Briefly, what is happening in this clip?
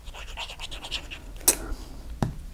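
Fine plastic tip of a liquid craft glue bottle scratching across cardstock as glue is drawn out in squiggles, in two short stretches.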